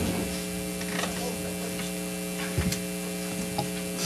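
Steady electrical hum from the church sound system with the lectern microphone open, with a couple of faint knocks as the lectern changes hands.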